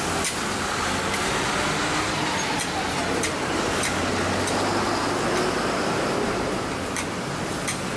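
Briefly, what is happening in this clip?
Metal spatula scraping and tapping on a large hot teppan griddle covered in sizzling okonomiyaki, over a steady low rumble.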